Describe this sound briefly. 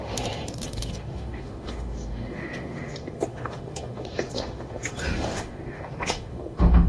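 A man biting and chewing a thin-crust pizza slice close to the microphone, with small soft crunches of the crust.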